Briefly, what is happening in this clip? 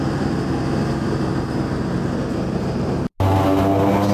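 A steady mechanical hum with a few low tones.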